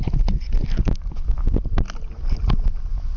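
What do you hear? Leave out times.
Water sloshing and a low rumble heard through a camera held just under the surface.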